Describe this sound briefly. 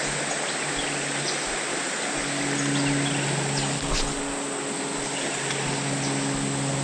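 Insects droning steadily in a high, even tone.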